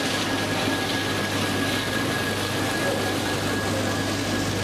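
A fried fish skin packing line running steadily: its vibratory feeder and bucket elevator give a constant low hum with a thin, steady high whine over a rattling machine noise.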